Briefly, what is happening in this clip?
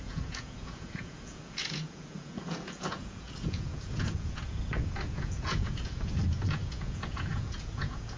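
Scattered light metal clicks and clinks of wrenches and bolt hardware being handled while an outrigger mount's bolts are snugged up, over a low rumble.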